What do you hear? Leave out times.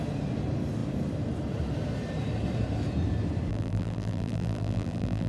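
Double-stack intermodal freight train rolling past at close range: a steady rumble of steel wheels on rail.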